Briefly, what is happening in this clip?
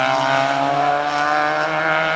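Rally car engines working hard along a tarmac stage. The engine note climbs and drops again and again as the cars change gear and lift off, with a couple of brief breaks.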